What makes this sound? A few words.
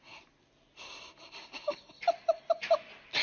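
laughter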